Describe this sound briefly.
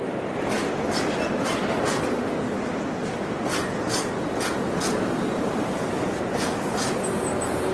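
A long rake of railway oil tank wagons rolling past close by, their wheels clicking over the rail joints in quick pairs against a steady rumble.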